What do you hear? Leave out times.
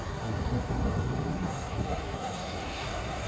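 Electric 450-size RC helicopter in a Hughes 500 scale body flying: the steady high whine of its motor and drive gears with the whir of the rotor. The pitch wavers and shifts as it manoeuvres.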